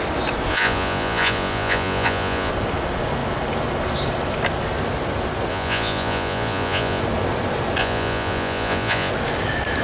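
A few sparse, sharp clicks and taps of metal, the loudest about half a second in, as a buckshot mold is handled and the freshly cast lead balls are knocked out of it onto a metal plate.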